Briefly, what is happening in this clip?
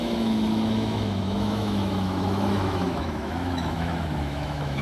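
Mitsubishi cab-over pickup's engine pulling steadily under load up a steep, rough incline. Its pitch slowly rises.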